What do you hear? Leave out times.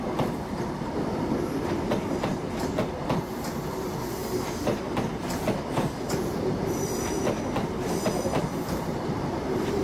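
Greater Anglia Mark 3 coaches of a Class 90-hauled InterCity train rolling past at low speed as it departs, wheels clicking over rail joints with some wheel squeal.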